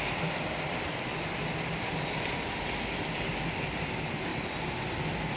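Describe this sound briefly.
Steady city traffic on a rain-soaked road: buses and motorbikes passing with tyre hiss on wet asphalt and a low engine rumble, over the even hiss of rain.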